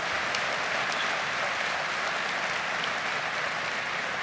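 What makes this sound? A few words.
audience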